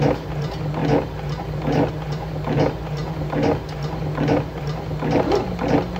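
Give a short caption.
A small machine clicking in a steady rhythm over a hum.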